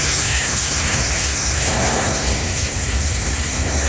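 Aerosol spray-paint can spraying in one long, unbroken hiss, its nozzle held fully down.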